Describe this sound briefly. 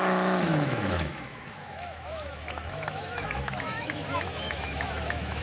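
Turbo-diesel pickup truck pulling a weight sled at full throttle.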